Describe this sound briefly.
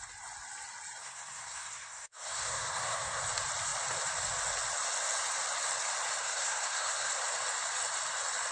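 Goose meat and greens sizzling in a pot over a wood fire, a steady hiss.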